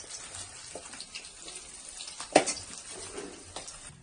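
Fish pieces frying in hot oil in an iron wok, a steady sizzle, with the metal spatula clinking against the pan twice, the second time louder. The sizzle drops away near the end.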